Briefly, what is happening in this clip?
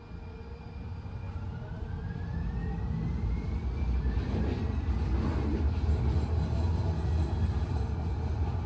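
Cabin noise of a 2023 Siemens LRV4 light rail car pulling away and running on rails.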